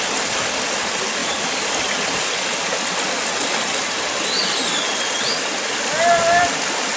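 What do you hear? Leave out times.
A sheepdog handler's shouted calls and whistle over a steady rushing noise.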